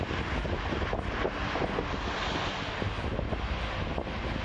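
Steady wind buffeting the microphone over the wash of sea surf breaking.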